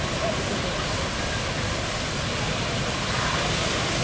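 Strong storm wind rushing through thrashing trees: a steady, dense rush of noise, with gusts buffeting the microphone in a low rumble.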